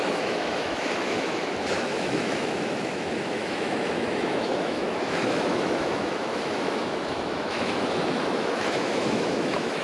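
Steady wash of surf breaking on the beach, with wind buffeting the microphone.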